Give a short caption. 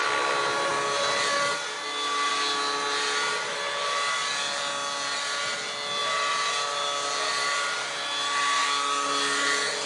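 Nitro-engined Align T-Rex 700 RC helicopter in flight: its glow engine and rotor whine rise and fall in pitch as it manoeuvres.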